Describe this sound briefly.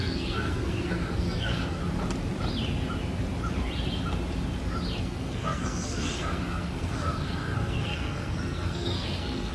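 Several wild birds calling and singing at once.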